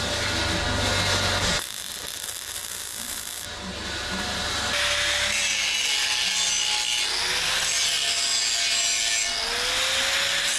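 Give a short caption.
Abrasive scraping on steel pipe in long stretches.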